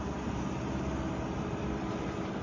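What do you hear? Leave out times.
Caterpillar 434E backhoe loader's diesel engine working under load as it pushes soil with its front bucket, revving up and down.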